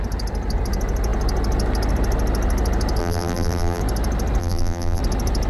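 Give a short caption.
BMW 520 (G30) engine idling with its worn belt-tensioner roller whistling hard: a high, rapidly pulsing whistle over the engine's running.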